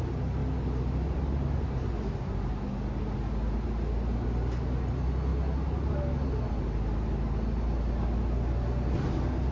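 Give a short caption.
Inside the lower deck of an Alexander Dennis Enviro500 Euro 5 double-decker bus: the diesel engine idles with the bus standing.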